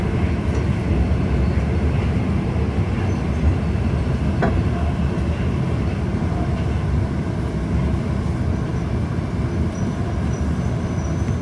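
Steady low rumble of a subway train at an underground Tokyo Metro Marunouchi Line platform, with one sharp click about four seconds in.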